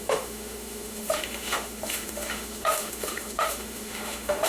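Whole spices and dried red chillies sizzling in hot sesame oil in a nonstick frying pan, while a wooden spatula stirs them and knocks against the pan about eight times.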